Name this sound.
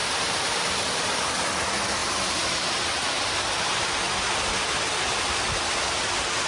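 rushing water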